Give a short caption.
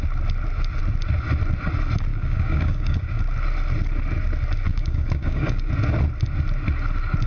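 Snowboard sliding over packed snow, heard through a camera mounted on the board: a steady, loud low rumble with scraping and small irregular knocks from the base and edges.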